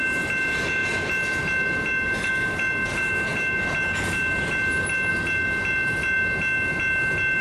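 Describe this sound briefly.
Freight train of covered hopper cars and double-stack container cars rolling past at close range: steady rumble and clatter of steel wheels on rail, with a steady high-pitched squeal held throughout.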